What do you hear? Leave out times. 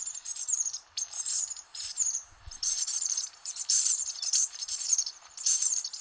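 Bushtits calling: rapid, high-pitched twittering chips that overlap densely.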